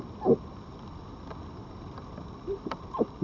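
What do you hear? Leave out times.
Red foxes making short vocal sounds while feeding side by side at the food plates.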